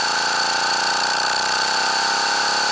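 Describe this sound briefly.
Sound samples on the Thirty Dollar Website sequencer retriggered in a loop at 11550 BPM, blurring into a loud, steady, harsh buzz that imitates a chainsaw engine, with fainter tones slowly rising beneath it.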